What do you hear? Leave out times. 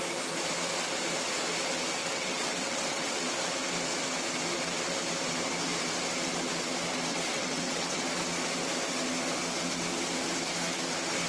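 Airbus A400M Atlas's four Europrop TP400-D6 turboprop engines running on the ground, a loud, steady drone of turbines and eight-bladed propellers.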